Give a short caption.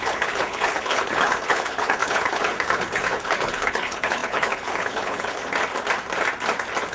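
Audience applauding steadily, a dense round of many hands clapping.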